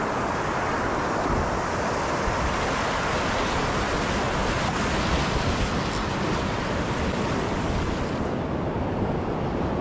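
River rapid: white water rushing and churning around a kayak's hull as it runs down through the broken water. A loud, steady rush with no distinct splashes, turning a little duller near the end.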